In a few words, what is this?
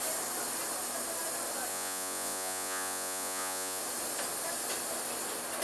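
air brake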